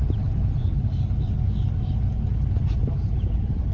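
Boat engine running with a steady low rumble, the boat motoring slowly out of a marina.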